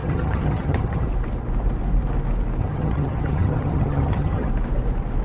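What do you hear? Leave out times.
Front-loading laundry machine tumbling a load with a steady low rumble, with rain pattering faintly in the background.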